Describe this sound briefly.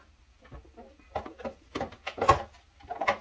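Samsung refrigerator's plastic upper hinge cover being pried up by hand: a scattered run of faint clicks and taps as the cover's clips come loose and fingers knock on the plastic.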